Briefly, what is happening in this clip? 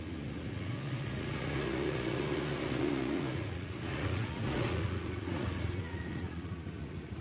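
Honda scooter engine running steadily, revved up now and then, several swells in loudness, while it runs on injector cleaner fed through a hose into the fuel line to clear carbon from the injector nozzle.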